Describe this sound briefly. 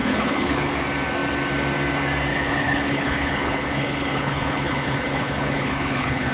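Steady hum of a running motor or blower.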